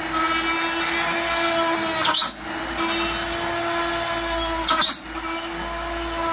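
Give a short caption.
Homemade mini drill built on an RS560 DC motor, running at high speed with a steady whine as a fine bit drills into thin metal sheet.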